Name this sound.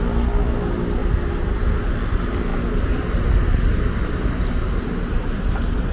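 rumble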